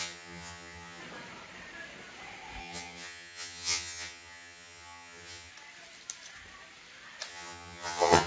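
Hands handling a small vape device and its plastic packaging: scattered clicks and rustles in three bunches, the loudest about seven and a half seconds in.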